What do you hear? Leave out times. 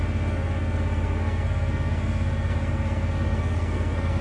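Commercial lawn mower engine running steadily at a constant speed, a continuous even hum with no change in revs.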